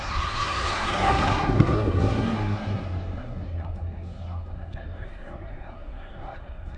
Silverstone Circuit, Towcester, UK - british motorcycle grand prix 2022 ... moto two ...
british motorcycle grand prix 2022 ... moto two free practice two ... dpa 4060s on t bar on tripod to zoom f6 ...
East Midlands, England, UK, August 2022